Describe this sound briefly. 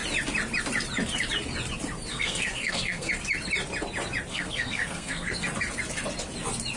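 A mixed flock of chickens and ducks calling while they feed, with repeated runs of rapid, high chirping calls.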